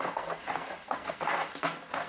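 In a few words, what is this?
tinsel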